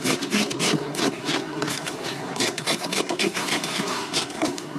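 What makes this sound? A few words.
fish scaler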